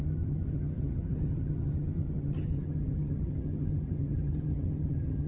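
Airbus A320 cabin noise on the final moments of a landing approach: a steady low rumble of engines and airflow heard from inside the cabin, with a faint steady whine and a brief click about halfway through.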